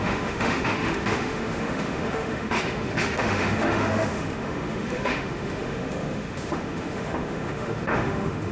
Paris, France - Austerlitz station
A long ride into the Paris metro and the Austerlitz station.
Entrance of the metro, travel into the metro, going out during long tunnels, announcements of the Austerlitz station, some trains arriving, lot of people going out with suitcases.